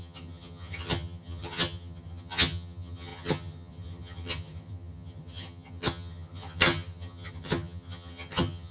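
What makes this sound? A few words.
trading cards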